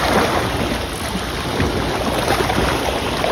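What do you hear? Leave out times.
Water splashing irregularly as a hooked catfish thrashes at the surface below a concrete jetty.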